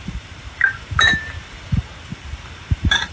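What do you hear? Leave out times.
Metal spoon clinking irregularly against glass goblets of liquid Jello, each clink ringing briefly, with dull low knocks from the glasses being handled on the counter.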